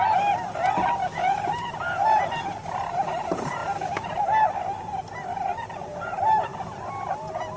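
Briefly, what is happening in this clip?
A large flock of wild geese calling continuously: a dense chorus of many overlapping honks with no break.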